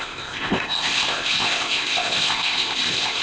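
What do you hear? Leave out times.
Long metal spoon stirring a drink in a tall clear jug: rapid, continuous clinking and scraping against the jug's sides.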